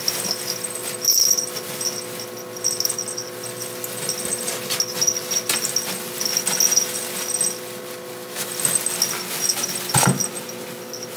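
Two ferrets play-fighting in a box of shredded paper: the paper rustles and scratches as they tumble, with short high squeaks, a louder burst about one and a half seconds in and a thump about ten seconds in. A faint steady hum lies underneath.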